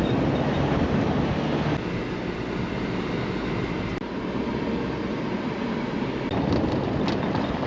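Chevy Colorado ZR2 pickup truck driving: steady engine and tyre noise, with a few small knocks or rattles about two-thirds of the way through.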